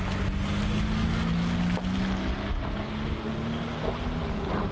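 Wind buffeting the microphone over a steady engine drone, which stops about four seconds in.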